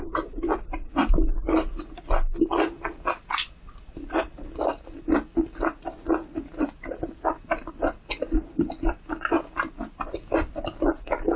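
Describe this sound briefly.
Close-miked ASMR chewing of grilled eel in a ssam wrap.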